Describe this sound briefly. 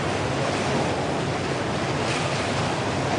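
Indoor swimming pool ambience: a steady wash of water noise.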